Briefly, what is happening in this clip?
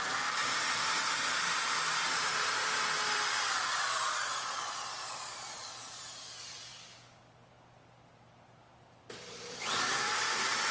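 Corded electric drill boring four holes into a wood wall, one after another.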